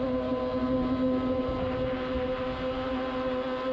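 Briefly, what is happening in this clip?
A boat's motor running steadily under throttle as a pitched whine.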